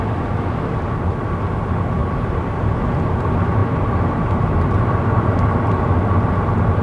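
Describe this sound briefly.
Car driving along a road, heard from inside the cabin: steady engine and tyre rumble with a faint steady whine, gradually growing louder.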